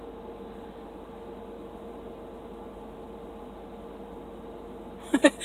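Car engine idling, heard inside the cabin as a steady hum with a faint constant tone. A woman starts speaking near the end.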